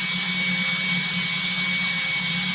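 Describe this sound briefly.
Steady cabin noise of a single-engine light plane on final approach to landing: engine, propeller and airflow, with a thin whine that slowly drops in pitch.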